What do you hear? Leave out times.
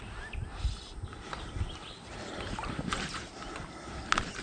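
A songbird singing.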